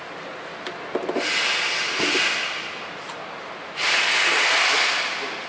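Plastic protective film rustling and rubbing, in two bursts of hissing noise about a second and a half each, preceded by a few small clicks.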